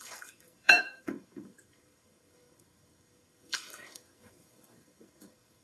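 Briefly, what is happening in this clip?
Whole milk poured from a plastic gallon jug into measuring cups and tipped into a glass mixing bowl.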